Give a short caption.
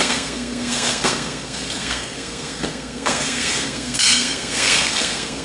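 Bubble wrap crinkling and rustling in short bursts as it is handled, cut and pulled off a wrapped figure.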